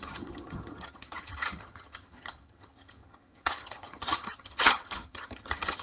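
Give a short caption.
Trading card packs being torn open and their wrappers crinkled, with cards handled and slid against each other, in irregular rustles and snaps.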